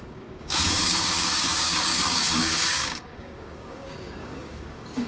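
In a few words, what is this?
cordless ratchet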